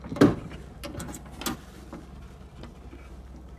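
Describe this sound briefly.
Irregular small clicks and taps of hands handling wires and metal terminals as the speaker wires of a homemade jar subwoofer are hooked up to a turntable's spring-clip speaker terminals.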